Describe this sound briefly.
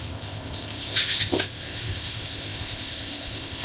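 Aromatics and black pepper sizzling in oil in a wok over a gas wok burner that runs with a steady low roar.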